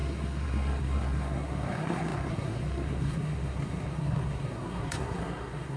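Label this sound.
vehicle engine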